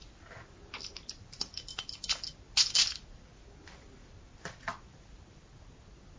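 Hands handling a black glass perfume bottle: scattered small clicks, taps and light rubbing, with a cluster of louder clicks a little under halfway through and a couple more about two-thirds of the way in.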